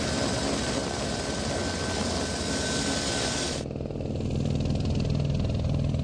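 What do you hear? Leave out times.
Eurocopter AS355 F2 Ecureuil 2 twin-turbine helicopter running close by at a low hover, with turbine whine and rotor noise.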